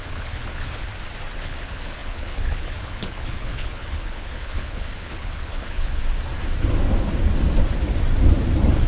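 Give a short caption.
Steady rain falling on a roof.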